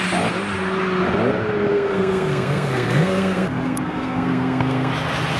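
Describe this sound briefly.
GT race cars, among them a Ferrari 488 GT3 with its twin-turbo V8, passing at speed on a circuit. Their engines rise and fall in pitch through gear changes and braking, with several falling sweeps as cars go by.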